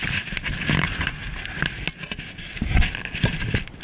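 A landing net being handled in shallow water among reeds and grass: irregular clicks, knocks and scrapes over rustling and light splashing, about half a dozen sharp knocks in all.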